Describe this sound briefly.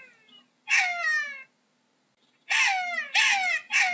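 Jackal calling.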